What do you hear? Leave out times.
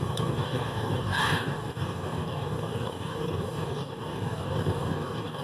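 Wind buffeting a phone microphone, a steady low rumble.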